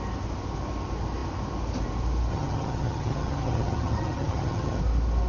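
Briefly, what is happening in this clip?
Inside a stopped electric commuter train car, with a steady low hum from its equipment.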